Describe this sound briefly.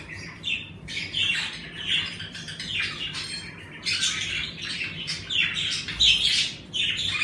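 A flock of budgerigars chattering and chirping nonstop, a dense stream of quick, high, scratchy calls.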